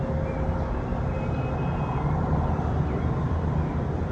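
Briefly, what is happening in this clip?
Dry-erase marker writing on a whiteboard, with faint short squeaks, over a steady low background rumble.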